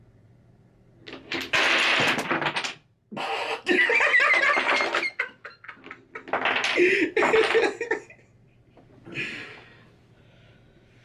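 Wooden Jenga tower collapsing, its blocks clattering down onto the table about a second in, followed by several loud bursts of laughter.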